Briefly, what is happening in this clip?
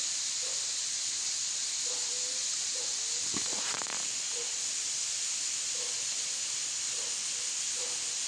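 Steady high-pitched drone of insects in tropical streamside vegetation.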